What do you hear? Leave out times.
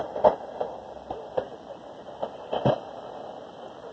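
Camera handling noise as the camera is moved against a bedspread.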